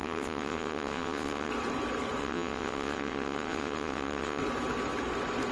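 Water boiling in a lidded pan of gyoza being steam-fried on an induction cooktop: a steady bubbling hiss, with a faint steady hum underneath.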